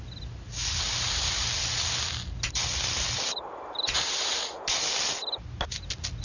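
A harsh hissing noise that comes in several long stretches with short breaks, over a low rumble.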